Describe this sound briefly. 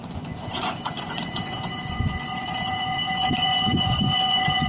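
Level-crossing warning bell ringing in quick, even strokes while the crossing lights flash.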